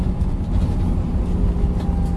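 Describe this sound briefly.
Airliner cabin noise during the landing roll just after touchdown: a steady low rumble of the wheels on the runway and the engines as the jet slows with its spoilers raised.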